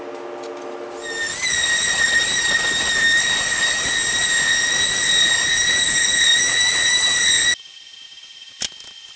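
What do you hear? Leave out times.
An electric random orbit sander running over wood boards.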